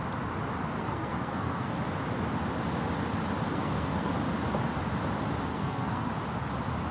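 Steady outdoor background noise with no distinct event, and a couple of faint, brief high chirps.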